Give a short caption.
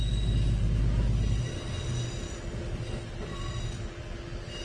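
Diesel railcar running along the track: the engine drones loudly under power.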